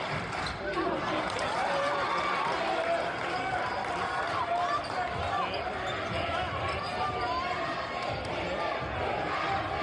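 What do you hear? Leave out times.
A basketball being dribbled on a hardwood gym floor during play, with repeated bounces over the continuous murmur and calls of a crowd in the bleachers.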